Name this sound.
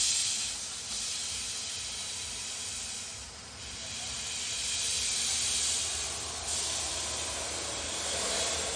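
steam locomotive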